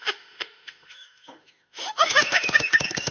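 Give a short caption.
High-pitched giggling and chattering from a voice, in quick repeated pulses.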